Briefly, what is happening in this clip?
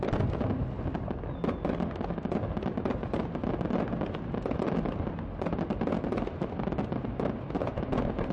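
Fireworks display.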